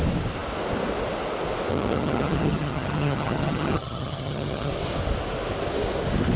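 Ocean surf washing and breaking over rock ledges, with wind buffeting the microphone. The level drops suddenly about three and a half seconds in, then builds again.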